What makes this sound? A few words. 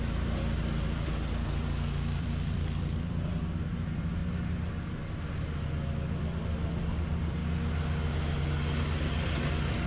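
lawn mower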